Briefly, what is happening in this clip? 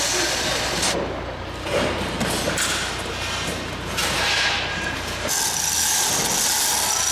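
Equipment being handled during a tent teardown: rubbing, scraping and knocking, with the mix changing abruptly several times.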